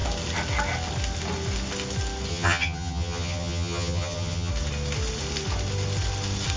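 Sausage meatballs sizzling steadily in oil in a cast iron skillet over charcoal, with one sharp knock about two and a half seconds in.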